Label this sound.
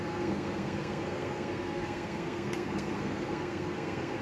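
slot machine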